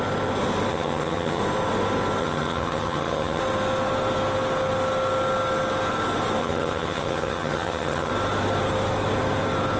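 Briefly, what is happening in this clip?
Machinery in the machine room of a series 461 electric locomotive running: a loud, steady low hum with several steady whines and a whirring hiss above it, unchanging throughout.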